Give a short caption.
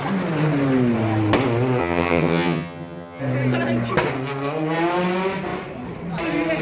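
Rally car engine revving hard, its pitch climbing and dropping over and over as it accelerates, shifts and brakes around a tight asphalt stage.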